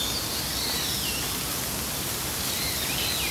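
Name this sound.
bird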